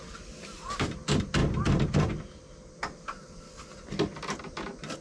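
Wooden shelf boards and frame pieces knocking together as they are handled and fitted: a quick run of hollow knocks about one and a half to two seconds in, the last the loudest, then a few lighter taps.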